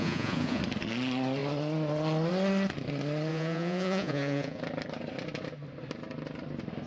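R5 rally car's 1.6-litre turbo four-cylinder engine accelerating hard away on a gravel stage. Its pitch climbs through the gears, with quick upshifts about two and a half and four seconds in, then fades with scattered crackles as the car draws away. Near the end another engine comes in.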